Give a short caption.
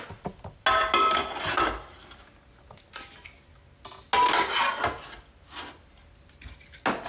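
Caraway ceramic-coated pots and pans being stacked and set into their rack: irregular clanks and clatters of cookware knocking together, several with a brief metallic ring.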